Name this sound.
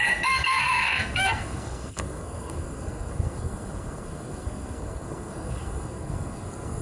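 junglefowl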